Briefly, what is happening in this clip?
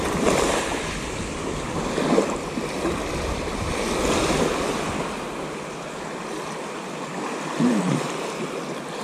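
Small waves breaking and washing up a sandy shore.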